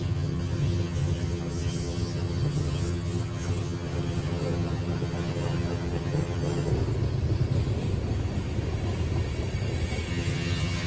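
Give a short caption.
Freight train of covered hopper cars rolling steadily past, the continuous noise of steel wheels running on the rails.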